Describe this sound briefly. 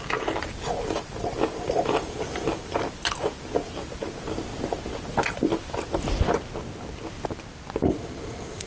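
Close-up chewing and crunching of crispy breaded chicken wings, with repeated sharp, irregular crunches and wet chewing in between.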